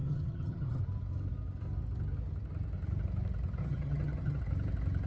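Honda four-cylinder engine in a Fiat Palio idling steadily, running on new spark plugs just fitted and gapped because it had sounded like it was missing.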